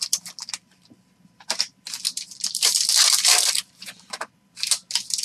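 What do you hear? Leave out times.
Trading-card box wrap and foil pack wrappers being torn open and crinkled by hand: a run of short rips and crackles.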